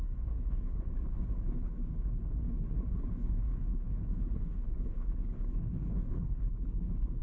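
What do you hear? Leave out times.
Steady tyre and road noise with low engine rumble inside a moving car's cabin.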